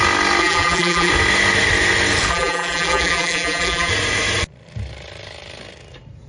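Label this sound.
drill press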